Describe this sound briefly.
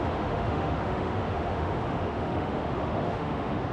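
Steady road noise from a car driving through city traffic: continuous engine and tyre rumble with a faint steady tone.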